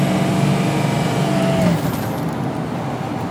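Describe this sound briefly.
Ford F-350's 6.0 L Power Stroke turbo-diesel V8 heard from inside the cab while driving.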